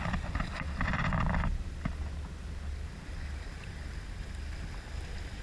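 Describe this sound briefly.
Steady low rumble of wind and water.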